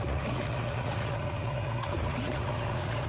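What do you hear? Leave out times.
Toy backhoe's motor running steadily, a low hum with a steady whine over it and a few sharp clicks.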